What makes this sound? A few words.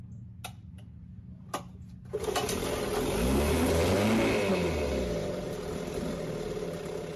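outboard motor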